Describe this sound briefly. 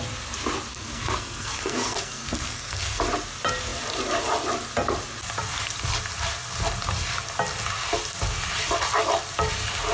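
Rice sizzling in a frying pan as a wooden spoon stirs it, with many small scrapes and taps of the spoon against the pan. Later comes a softer hiss that swells and fades.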